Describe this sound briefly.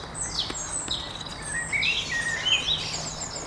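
Songbirds chirping and singing in short, quick, high trills over a faint outdoor background hiss.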